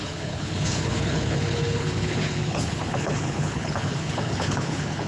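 Inside a Volvo B10BLE city bus on the move: a steady low drone from the engine and road, with a faint whine from the driveline and light rattling clicks from the fittings. A short hiss sounds right at the start.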